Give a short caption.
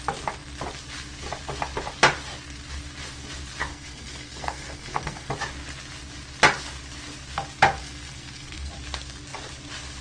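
Kimchi fried rice sizzling in a hot frying pan as it is stir-fried with a wooden spatula. A steady hiss runs under irregular knocks and scrapes of the spatula against the pan.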